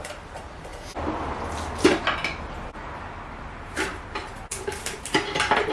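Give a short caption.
Hand tools working on the timing cover of a 1.0-litre EcoBoost engine: scattered metallic clicks and knocks as the cover bolts are undone.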